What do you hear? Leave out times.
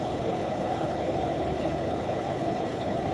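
Steady low rumble of city background noise with a faint steady hum, unchanging throughout.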